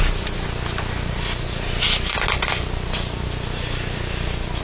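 A picture book's page being turned: a brief papery rustle about two and a half seconds in, over a low steady room hum.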